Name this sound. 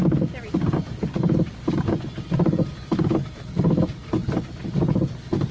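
paddle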